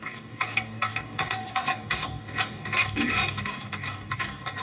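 Light metallic clicking and clinking, about three to four a second, as a nut is spun by hand along the threaded rod of a bushing press, drawing it up against the washer and adapter.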